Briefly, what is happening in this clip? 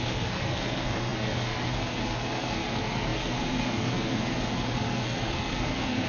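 Steady hum and hiss of continuous background machine noise.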